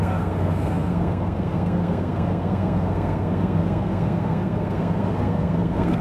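Car cabin drone while driving on a snow-covered highway: the engine and tyres make a steady low hum under even road noise, with no change in speed or pitch.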